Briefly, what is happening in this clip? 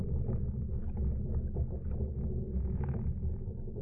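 Muffled low rumble of water rushing past an action camera in its waterproof housing as the anchor it is mounted on sinks toward the seabed.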